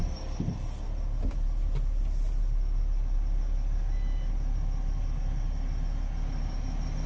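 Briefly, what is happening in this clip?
MAN TGX 26.400 truck's straight-six diesel engine idling, a steady low rumble heard from inside the cab.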